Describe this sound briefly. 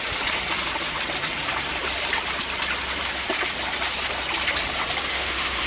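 Steady trickling, running water, an even hiss that holds at one level throughout.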